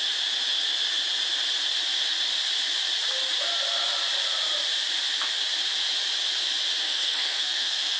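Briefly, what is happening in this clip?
Steady, even high-pitched hiss throughout, with three faint, short kitten mews.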